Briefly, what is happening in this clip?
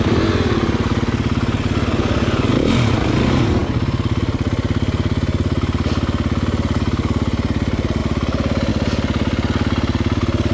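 Dirt bike engine running steadily under way on a trail.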